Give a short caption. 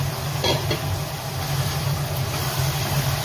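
Mutton, fried turnips and carrots sizzling in a pan of masala while being stirred with a spatula, over a steady low hum.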